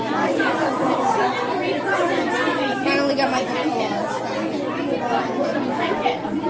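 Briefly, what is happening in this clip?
Many voices talking over one another: the steady chatter of a classroom full of children.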